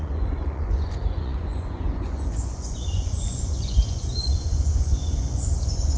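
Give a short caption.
Outdoor forest ambience: scattered short bird chirps over a low, steady rumble.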